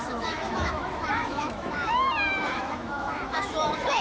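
Several children's voices talking over one another, high-pitched and overlapping, with no one voice standing out.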